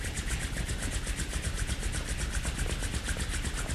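Palms rubbing together to warm them: a steady swishing of skin on skin in an even rhythm of about six strokes a second.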